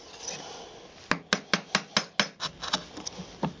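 A bench chisel cleaning dovetail waste in walnut: a soft scrape of the edge in the wood, then a quick, uneven run of about a dozen sharp clicks as it is worked down toward the baseline.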